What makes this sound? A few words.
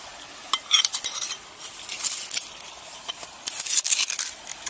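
glass shards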